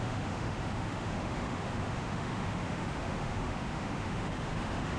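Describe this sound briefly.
Waterfall on a mountain stream rushing over boulders: a steady hiss of white water.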